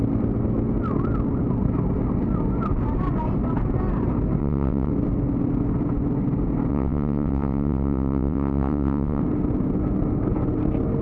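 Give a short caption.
Steady low engine and running rumble heard from inside a slowly moving vehicle, with a constant hum and no breaks.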